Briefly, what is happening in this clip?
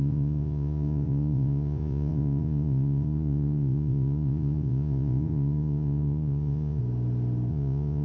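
Fishing boat's engines running steadily at cruising speed: a loud, constant low drone that holds one pitch throughout, over a fainter hiss of wake and wind.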